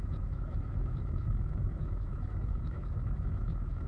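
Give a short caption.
Car driving at highway speed: a steady low rumble of road and engine noise, with a faint steady high whine over it.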